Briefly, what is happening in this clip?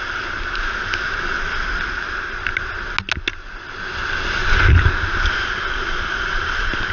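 Rushing river water around a whitewater kayak in a rapid, with a few sharp knocks. The sound changes abruptly a few times.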